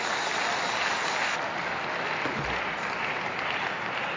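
Audience applauding a won point, a steady patter of clapping hands.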